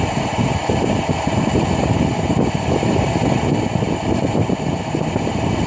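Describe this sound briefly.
Steady engine-room machinery drone, an even low rumble with several constant hums above it and no change in pitch or level, as played by a ship engine-room simulator.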